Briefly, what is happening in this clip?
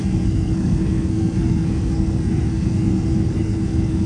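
Steady cabin noise of a Boeing 767-300ER on the ground with its turbofan engines at idle: a low rumble with a steady hum.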